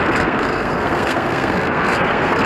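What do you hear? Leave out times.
Steady, loud rush of airflow and motor noise picked up by a camera mounted on a model airplane in flight, with no distinct engine pitch standing out.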